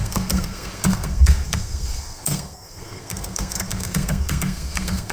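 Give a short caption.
Typing on a computer keyboard: irregular quick runs of sharp key clicks over a low knocking.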